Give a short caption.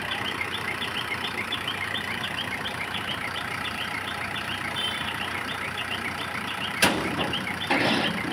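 Diesel engine of an ACE backhoe loader running steadily at idle.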